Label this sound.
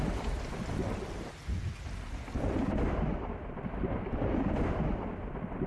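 steam whistle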